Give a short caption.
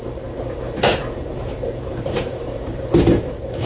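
Wooden kitchen cupboard door opening and closing, with things being moved about inside the cupboard: a few sharp separate knocks and bangs.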